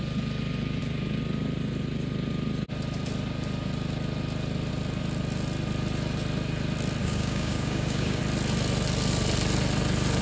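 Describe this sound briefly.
Billy Goat hydraulic-drive brush hog's small gas engine running steadily under load as it cuts through tall weeds and brush.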